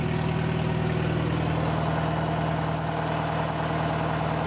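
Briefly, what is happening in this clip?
1962 Farmall 140's four-cylinder gasoline engine idling steadily through a straight-pipe exhaust, still cold after a cold start.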